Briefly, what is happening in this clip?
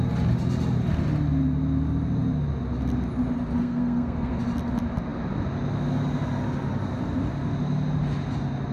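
City transit bus engine running while under way, its pitch rising and falling as the bus speeds up and slows. It turns quieter later on.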